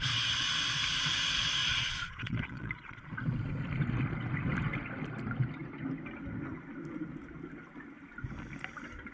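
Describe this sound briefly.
Scuba diver breathing underwater through a regulator.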